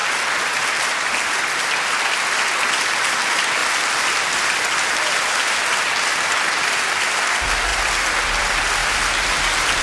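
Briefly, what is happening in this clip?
Concert-hall audience applauding steadily.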